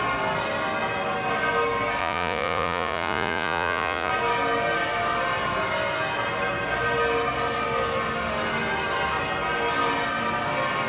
St Paul's Cathedral - London, UK - St Paul's Bells